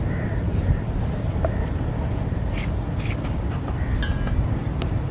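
Knife scoring raw chicken drumsticks along the bone on a wooden board: soft scraping and a few faint clicks, over a steady low background rumble.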